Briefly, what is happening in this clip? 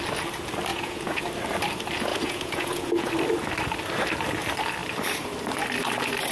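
Footsteps on a concrete sidewalk, with small scattered ticks.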